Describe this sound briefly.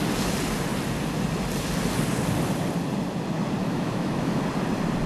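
Ocean surf breaking on rocks, a steady wash of noise that swells and eases, with wind on the microphone.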